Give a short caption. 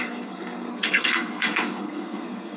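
Typing on a computer keyboard: keystrokes in three short runs of a few keys each, with pauses between, as a number is keyed into a form.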